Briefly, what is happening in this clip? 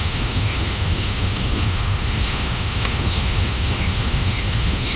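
Chili con carne simmering in a pan over a wood fire: a steady soft sizzle and hiss with scattered small pops and ticks as the thick sauce bubbles, and a wooden spoon stirring at times.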